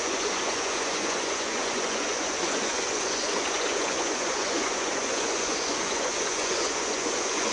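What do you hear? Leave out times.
Shallow, fast river running steadily over a stony riffle: an even rush of water.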